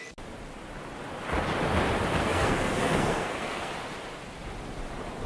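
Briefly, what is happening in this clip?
Birds singing and calling in several short spliced stretches.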